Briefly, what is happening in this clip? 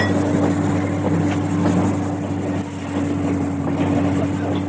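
Hand sanding body filler on a car door panel with a hand-held sanding pad: a faint, steady scratchy rasp of abrasive on filler, over a low steady hum.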